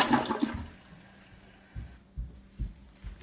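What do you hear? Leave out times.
Toilet flushing.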